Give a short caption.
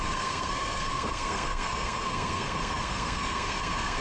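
A motor running steadily, with wind gusting on the microphone.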